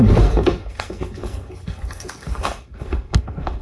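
A man's brief throat-clearing sound at the start, falling in pitch, then faint knocks and clicks from a phone on its stand being carried and handled, with one sharp click near the end.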